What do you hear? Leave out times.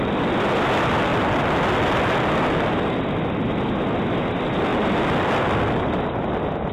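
Loud, steady rush of wind buffeting the microphone of a skier moving downhill, mixed with skis sliding over packed snow.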